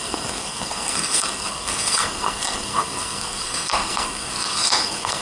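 Carving knife slicing thin shavings off a fresh maple spoon: a string of about eight short, crisp cuts at uneven intervals, starting about one and a half seconds in.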